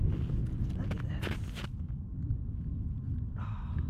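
Wind buffeting the microphone in a steady low rumble. A brief hiss of about half a second comes about one and a half seconds in.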